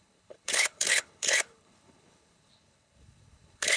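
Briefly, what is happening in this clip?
Nikon F4 35mm film SLR with the MB-21 battery pack firing short bursts in continuous mode.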